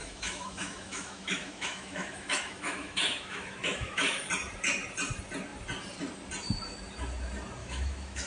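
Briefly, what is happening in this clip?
Stator varnish dipping machine running.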